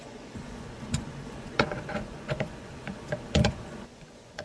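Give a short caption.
Ratchet wrench clicking in short, scattered spurts as the steering-wheel bolt is tightened.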